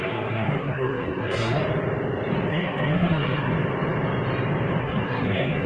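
Steady machine-like hum and rushing background noise, with a faint steady tone running through it and a brief swish about a second in.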